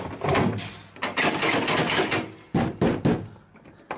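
Rice pouring from a push-lever rice dispenser into a metal bowl: a rattling rush of grains in several spells, with knocks from the dispenser's mechanism.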